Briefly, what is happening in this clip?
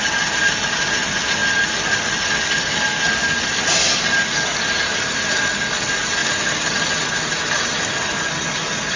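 Automatic metal-cutting band saw running, its blade cutting through a solid steel round bar under coolant.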